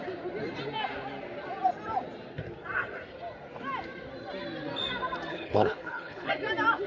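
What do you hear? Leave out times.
Several voices talking and calling out over one another.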